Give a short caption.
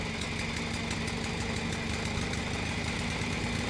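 Onboard sound of a BMW S1000RR's inline-four engine on part throttle through a run of corners, with wind rushing past.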